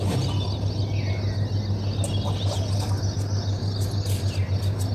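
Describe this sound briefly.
Water being drawn into a small mug and poured out, heard as three short spells of running, splashing water over a steady low hum.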